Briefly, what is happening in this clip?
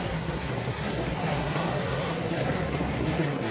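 Dirt Modified race cars' V8 engines running at speed on the track: a loud, steady drone of several engines together.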